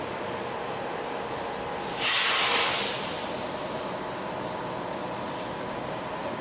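Fuel pump keypad beeping: short high beeps, two about two seconds in and then a run of five about half a second apart. A short hiss about two seconds in is the loudest sound.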